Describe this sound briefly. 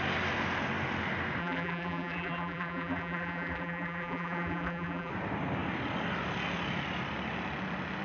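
Road vehicle passing.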